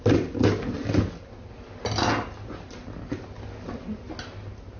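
Cardboard delivery box being opened and handled by hand. A sharp knock comes just after the start, then a few more knocks, and a longer scraping rustle about two seconds in, with small clicks after.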